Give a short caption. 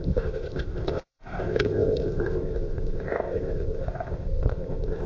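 Underwater sound picked up by a camera in its waterproof housing: a dense, muffled low rumble of water movement with bubbling and scattered clicks and knocks as a speared barracuda is handled on the spear shaft.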